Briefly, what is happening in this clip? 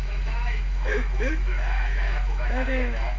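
Steady low drone of a harbour tug's engines, heard from inside its wheelhouse, with faint voices over it.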